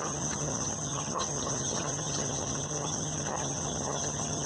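Pigs grunting while they graze: a handful of short, scattered grunts, the sharpest about a second in.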